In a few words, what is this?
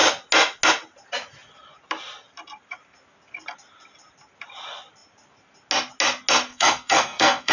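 hammering nails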